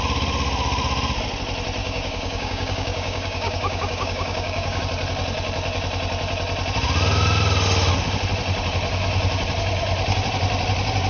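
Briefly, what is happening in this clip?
Kawasaki Ninja parallel-twin motorcycle engine running while riding.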